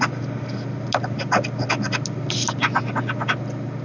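Scratch-off lottery ticket being scratched, the coating scraped off the card in short, faint, irregular strokes, a few a second.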